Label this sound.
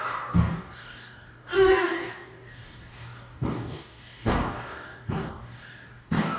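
footsteps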